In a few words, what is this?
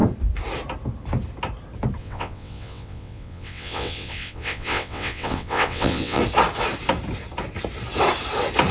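hand on canvas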